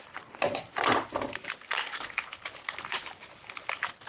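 Small plastic bag of mounting hardware crinkling and rustling as it is cut open with a pocket knife, with irregular sharp clicks and short crackles.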